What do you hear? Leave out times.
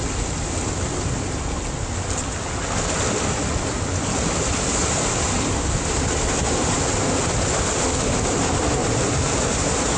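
Sea waves breaking and washing against a rocky shoreline: a continuous rushing surf that swells and ebbs.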